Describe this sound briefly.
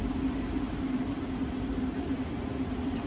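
Steady hum of a shawarma kitchen's extractor hood and gas broiler running, with a few sharp clicks of the knife as chicken is shaved off the vertical spit.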